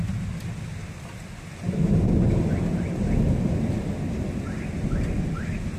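Thunder rumbling. A loud roll breaks in about one and a half seconds in and then dies away slowly, with rain falling steadily underneath.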